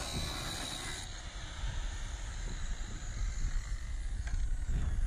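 Angle grinder with a cutting disc cutting through steel armour plate, a loud hissing screech that eases off about a second in. Near the end the whine falls in pitch.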